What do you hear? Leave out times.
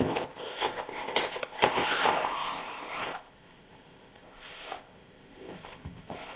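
Cardboard box being opened by hand: the flaps and the white insert tray slide and scrape out.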